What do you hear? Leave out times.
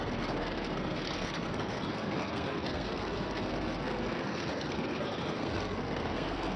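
Steady wind noise buffeting the microphone, mixed with the road and traffic noise of a truck moving at highway speed.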